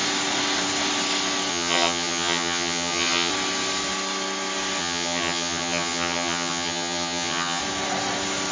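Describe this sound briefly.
Pressure washer running steadily.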